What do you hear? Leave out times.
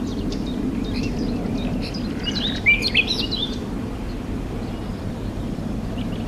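Common nightingale singing.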